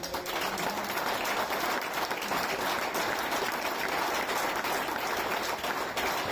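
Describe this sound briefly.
Audience applauding.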